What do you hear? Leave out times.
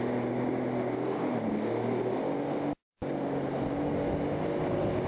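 Jet ski engine running steadily at speed over the water.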